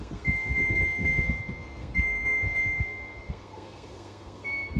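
Washing machine control board's buzzer beeping: two long high beeps, each about a second and a half, then a short beep near the end. Low rumbling noise runs underneath.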